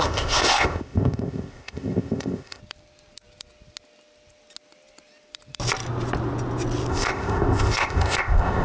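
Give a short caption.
Damascus-steel chef's knife cutting watermelon rind on a bamboo cutting board. A few loud cuts come first.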